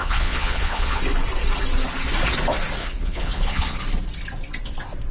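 Water pouring out of an upturned five-gallon plastic water jug and splashing into a hammered copper kitchen sink as the jug is emptied, with brief dips in the flow partway through.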